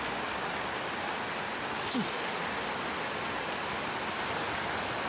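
Outdoor ambience among tall grass: a steady rushing hiss with a thin, steady high-pitched tone over it, and one short sharp sound with a quick downward slide about two seconds in.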